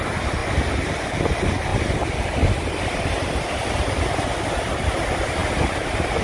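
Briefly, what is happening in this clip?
Strong wind buffeting the microphone with a low, unsteady rumble, over the steady wash of ocean surf.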